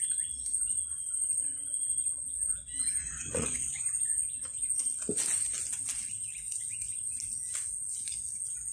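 Outdoor ambience of birds chirping over a steady high-pitched whine, with scattered clicks, knocks and rustles from the bee smoker being lit and handled.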